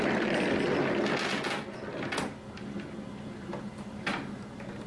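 A group of glass marbles rolling together down a balsa-wood marble roller coaster's poster-board track, a loud rolling rumble that dies away about two seconds in. A few sharp clicks of marbles follow, then a faint steady hum.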